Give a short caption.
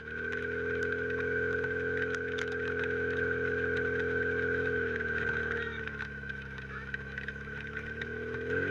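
Portable fire pump's engine running hard at high revs while pumping.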